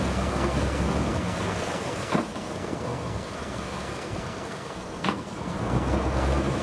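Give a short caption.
Four Mercury Verado 300 hp outboards running at low speed while joystick piloting moves the boat, with propeller wash churning the water behind them.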